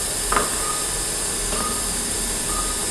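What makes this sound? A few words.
patient monitor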